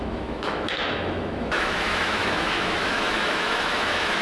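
Gas torch burning with a steady rushing flame, after a few sharp pops as it is lit; about two seconds in the hiss turns brighter and stays level.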